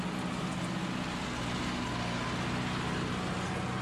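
Kubota MU5501's four-cylinder diesel engine running steadily under heavy load, pulling an 8 ft rotary seeder through hard soil. It holds its speed at about 1800 rpm without dropping.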